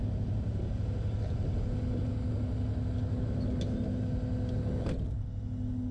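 Tow truck engine running steadily with a droning hum while the no-start van is winched up onto the bed, with a single sharp knock about four and a half seconds in.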